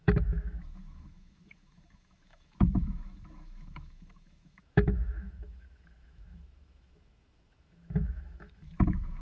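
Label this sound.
canoe paddle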